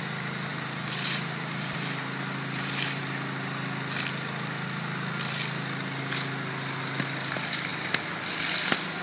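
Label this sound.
fountain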